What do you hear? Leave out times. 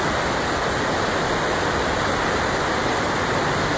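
Steady rushing background noise, even and unbroken, with no distinct events.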